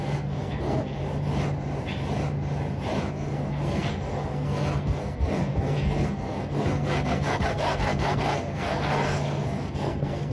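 A cloth scrubbing sofa upholstery with toothpaste, a steady run of quick rubbing strokes that grows louder and busier past the middle.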